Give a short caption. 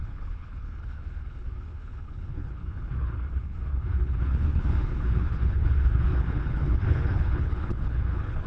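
BMW R1200GS Adventure's boxer-twin engine running under way on a gravel track, with wind noise on the helmet-camera microphone.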